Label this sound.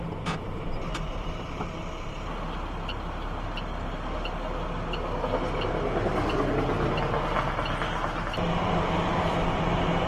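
car interior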